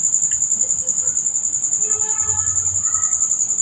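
Insect trilling: one steady, high-pitched, rapidly pulsing trill.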